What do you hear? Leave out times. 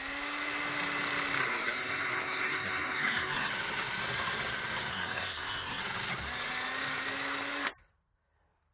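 Power drill boring through the steel chassis frame rail, enlarging a centred pilot hole with a larger bit. A few short trigger blips come first.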